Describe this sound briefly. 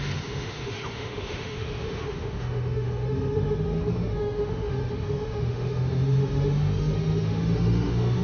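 Street traffic on wet roads: vehicle engines running under a steady hum, their notes rising and falling as vehicles pull away and accelerate.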